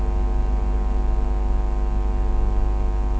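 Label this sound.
mains hum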